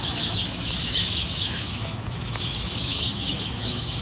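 Many small birds chirping at once in a dense, continuous chorus, over a low background rumble.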